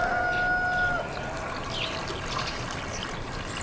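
Water trickling as it is poured from a bowl into a goatskin butter churn. A sheep bleats once over the first second.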